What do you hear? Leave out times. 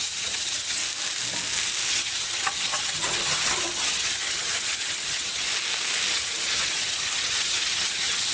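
Sizzler plate sizzling steadily: hot oil, sliced onions and tandoori chicken pieces hissing on the stove-heated iron plate.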